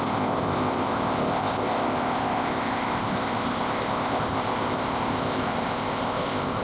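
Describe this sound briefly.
City street traffic: vehicles passing on a wet road, with car horns sounding.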